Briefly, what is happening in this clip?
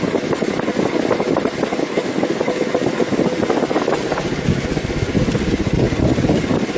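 Ceiling fan serving as a model helicopter's rotor, running with a steady, rattly mechanical clatter.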